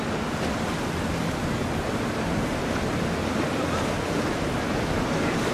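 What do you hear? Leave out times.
Quad Yamaha 425 XTO V8 outboards running at low cruising speed, a steady low hum under the wash of the hull pushing through the water, with wind on the microphone.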